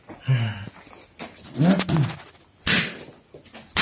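A man's low, wordless groans in pain, then a sharp open-handed slap on bare skin of the chest from a percussive massage stroke about three seconds in, with another slap right at the end.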